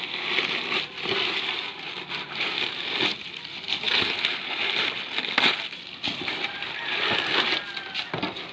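Dry leaves and wet gutter muck crackling and rustling as they are grabbed and pulled by hand from a metal roof gutter, in uneven repeated bursts with a few short knocks.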